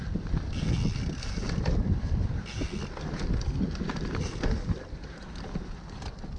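Wind buffeting the microphone over the rumble of cyclocross bike tyres rolling on rough, sandy dirt, with many small rattles and knocks from the bike over the bumps.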